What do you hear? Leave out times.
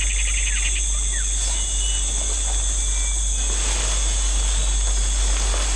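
Rainforest ambience.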